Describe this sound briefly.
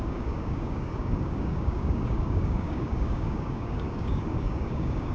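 Wind buffeting the microphone in the open, a steady low rumble with no pitched engine tone in it.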